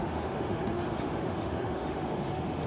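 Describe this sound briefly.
A road vehicle driving by: a steady rush of tyre and engine noise.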